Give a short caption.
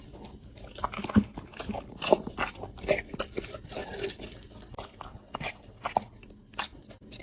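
A dog chewing and crunching vegetables taken from a hand, with irregular crisp bites and mouth smacks.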